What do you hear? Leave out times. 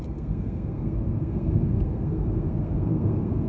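Hyundai Ioniq Electric driving, heard from inside the cabin: a steady low rumble of road and tyre noise with no engine sound. A few sharp clicks or knocks cut through it.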